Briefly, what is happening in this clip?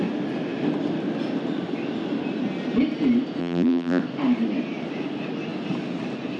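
Bombardier R142 subway car running at speed through a tunnel.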